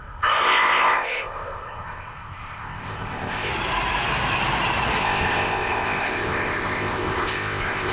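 Pacific National NR-class diesel-electric locomotives sound one short horn blast about half a second in. The locomotives and their container wagons then pass close by with a steady rumble and wheel clatter.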